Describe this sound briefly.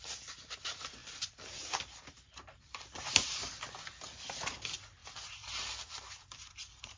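Paper being handled at a craft desk: irregular rustling, sliding and crinkling of sheets and journal pages, with a few soft bumps.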